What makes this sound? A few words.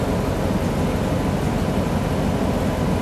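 printer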